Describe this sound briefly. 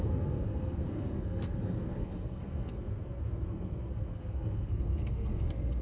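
Steady road and engine noise inside a Suzuki car's cabin while cruising on a highway: an even, continuous low rumble.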